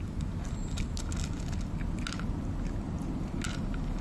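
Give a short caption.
Two tabby cats eating dry kibble from a dish.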